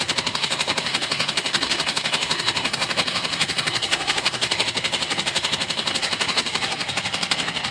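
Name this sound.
boat engine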